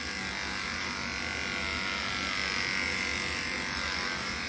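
Corded electric dog-grooming clipper with an adjustable blade set to 6, running steadily as it cuts through the dog's curly coat from the neck down.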